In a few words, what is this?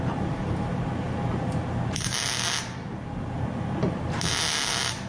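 air tool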